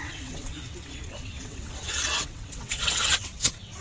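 Water sloshing and splashing in a steel bowl as hands wash fish pieces, in short bursts after about two seconds. A single sharp click near the end as a lighter is struck.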